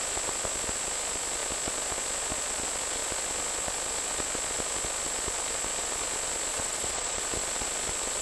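Steady static hiss from the audio channel of an analog FPV video link (Lawmate 1 W transmitter and receiver), with a thin steady high whine.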